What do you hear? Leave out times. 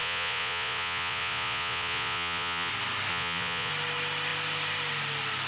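Electric angle grinder running with no load at full speed, about 9,000 rpm: a steady motor whine over a hum.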